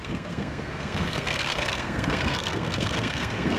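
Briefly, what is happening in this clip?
Wind buffeting the microphone over road traffic noise, a heavy low rumble with a hiss that swells and fades.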